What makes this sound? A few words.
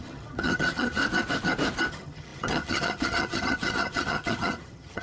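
wood rasp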